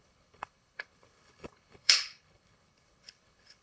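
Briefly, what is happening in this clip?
Steel parts of an antique Whitman & Barnes monkey wrench clinking and ringing as it is handled and assembled. A few clinks.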